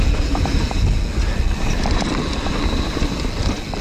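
Mountain bike, a YT Capra, descending a rough, rocky trail: wind rushing over the action camera's microphone and a dense rumble from the tyres and bike, with scattered sharp clicks and rattles.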